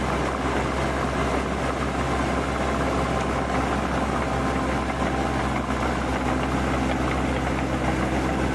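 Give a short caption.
Massey Ferguson 185 tractor's four-cylinder diesel engine running steadily under load, pulling a rear rotary tiller through wet paddy mud.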